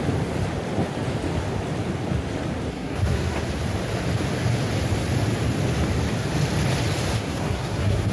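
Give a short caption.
Sea surf washing in and breaking over rocks, a continuous rush of foaming water that swells louder a few times as bigger waves come in.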